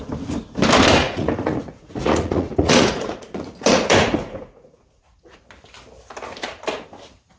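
Factory plastic breakaway fender flare being ripped off a Jeep Wrangler JK's rear fender by hand, its clips letting go. About four loud cracks and pops come in the first four and a half seconds, followed by a few faint knocks.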